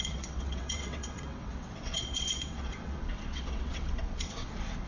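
Small metal bottle-filler fittings clicking and clinking together in the hands as a nut is put onto a chrome tube. A few brief bright ringing clinks come in the first second, and a louder cluster comes about two and a half seconds in.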